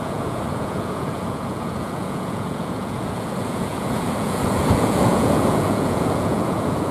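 Sea surf washing on the beach, a steady rushing wash with one wave breaking louder about four and a half seconds in.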